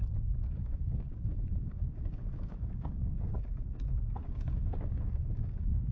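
Mountain bike on a rocky trail: an irregular clatter of tyres and frame knocking over stones, over a steady rumble of wind on the microphone.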